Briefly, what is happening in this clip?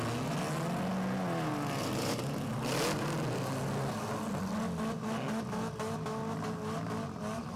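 Several four-cylinder compact cars' engines revving hard at once, their pitches rising and falling over one another as they spin and ram in the derby arena.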